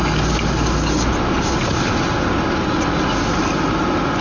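Steady low hum and hiss of a car cabin, with a couple of faint small clicks, one about two seconds in.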